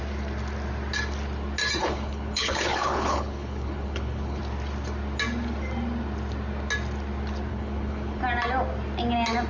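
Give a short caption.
A metal spoon stirring raw chicken pieces into an onion and masala mix in a pot.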